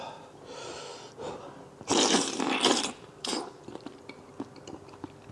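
A person slurping and sucking the soft, gelatinous skin off a stewed pork trotter dipped in chili-oil sauce: a few breathy slurps, the loudest a bit over one and a half seconds in, followed by small wet mouth clicks.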